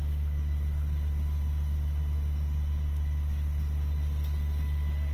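A fire engine's engine running steadily while it pumps water to the hose lines: a constant low drone with a faint steady high whine above it.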